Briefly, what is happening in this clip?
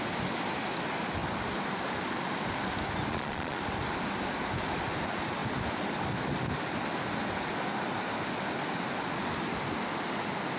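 River rapids rushing steadily over rocks, a constant roar of white water.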